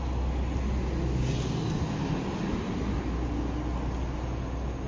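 Road traffic: cars and a bus driving past on a multi-lane road, a steady rumble of engines and tyres.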